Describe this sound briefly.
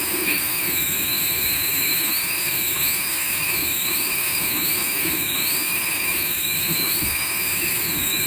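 High-pitched whine of a toy RC helicopter's small electric rotor motors.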